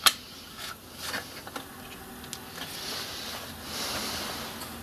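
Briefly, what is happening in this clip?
Hands fitting a clear plastic pulley guard and its small brass fittings onto a miniature lathe: scattered sharp clicks and light metallic taps, with rubbing and scraping in between.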